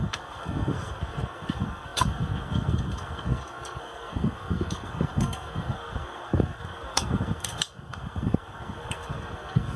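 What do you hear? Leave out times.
Boiled king crab leg shells cracking and snapping by hand, many sharp cracks scattered throughout, with chewing and lip-smacking between them.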